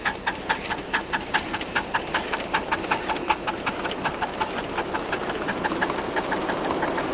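Ride-on scale model train rolling slowly past, its wheels clicking steadily over the rail joints about four times a second. The clicks grow fainter toward the end as a hiss rises.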